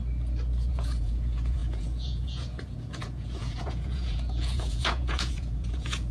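Paper pages of a soft-cover picture book rustling and flapping as the book is handled and a page is turned, with two sharp paper snaps about four and a half seconds in, over a steady low hum.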